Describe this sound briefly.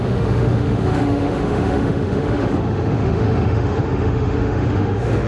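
A motorboat engine running steadily at speed, with the rush of water and wind past the hull.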